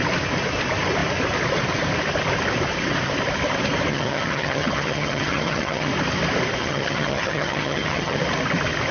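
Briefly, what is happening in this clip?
Small rocky stream spilling down a low cascade between boulders into a shallow pool: steady babbling, splashing water.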